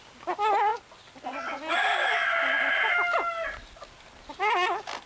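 A chicken crowing once, a long call of about a second and a half that falls in pitch at its end, with shorter wavering calls from other hens in the flock before and after it.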